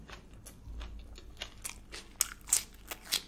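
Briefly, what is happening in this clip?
Close-miked eating: luchi (puffed fried puri) with paneer curry being bitten and chewed, a steady run of irregular short crunches and mouth clicks.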